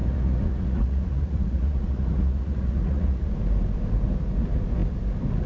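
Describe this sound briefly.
Land Rover Defender driving at low speed, heard from inside the cab.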